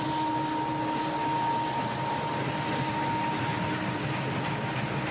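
Freight train of steel coil cars and gondolas rolling steadily past: an even rumble and hiss, with a thin steady whine on top.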